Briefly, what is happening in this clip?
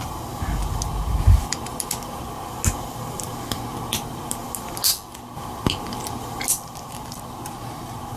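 Small plastic building bricks clicking and snapping together as they are pressed on and handled, in scattered sharp clicks with a few louder snaps.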